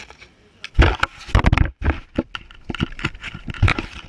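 Crunching, scraping and knocking right at the microphone of an action camera lying on snowy ice, as gloved hands and knees move through the snow beside it and handle it. Faint at first, it turns into a loud run of sharp, irregular crackles about a second in.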